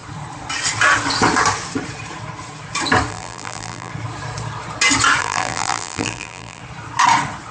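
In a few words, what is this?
spatula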